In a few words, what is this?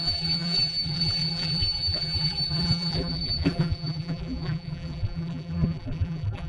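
train wheels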